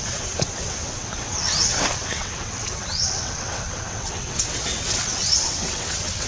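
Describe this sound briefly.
Forest ambience: a steady high-pitched drone.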